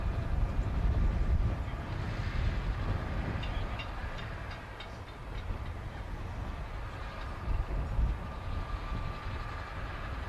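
New Holland T7.270 tractor's six-cylinder diesel running under load as it pulls a seven-furrow reversible plough through the soil, with a steady rumble that fades as it moves away. Light metallic clinks from the plough come in the middle.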